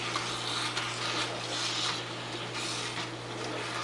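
Metal tongs stirring and turning chicken, onions and bell peppers in a hot skillet. The food sizzles, and the tongs rub and scrape against the pan in repeated strokes.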